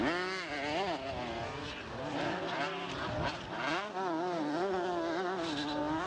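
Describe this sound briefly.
Several 125cc two-stroke motocross bikes racing, their engines revving up and down as riders accelerate and back off around the track. The pitch of the engines keeps rising and falling throughout.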